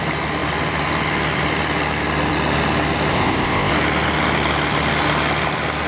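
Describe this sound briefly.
A John Deere 3020 tractor engine working steadily under load as it pulls and drives a John Deere 9501 pull-type combine, whose threshing works add a steady mechanical rush to the engine's hum.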